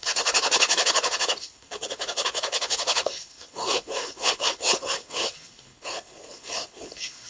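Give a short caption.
TWSBI fountain pen nib scratching across a paper card in fast back-and-forth scribbles, laying down an ink swatch. It is faint.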